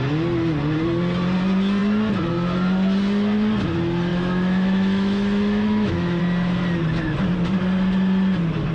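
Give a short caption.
Skoda Fabia Rally2's turbocharged four-cylinder engine heard from inside the cabin, revving hard under full acceleration: the pitch climbs and drops sharply at each quick upshift.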